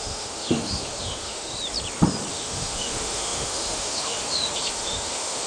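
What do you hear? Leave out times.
Outdoor ambience of many small birds chirping over a steady high hiss.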